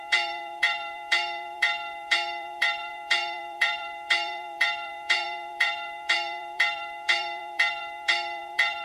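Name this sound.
church bell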